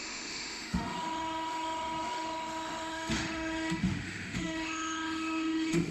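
Automatic foam punching machine running a trial cut: a steady mechanical whine of several tones, broken by sharp knocks about half a second in, twice around the middle, and loudest near the end.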